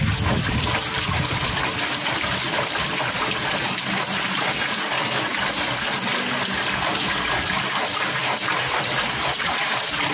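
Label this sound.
pouring water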